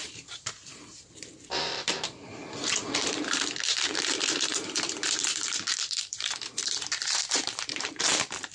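Foil wrapper of a 1990-91 Skybox Series II basketball card pack crinkling and tearing as gloved hands rip it open, a crackle of many small clicks that grows louder about three seconds in and stops shortly before the end.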